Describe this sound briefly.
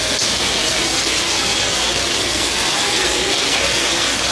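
Pot of water at a rolling boil on the stovetop giving a steady watery hiss, with a few light clinks of a spoon against a metal pot as sauce is stirred.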